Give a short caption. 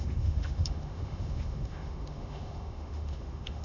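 Raw chicken thighs being skinned by hand: wet squelching and tearing of skin pulled from the meat, with scattered clicks and low bumps.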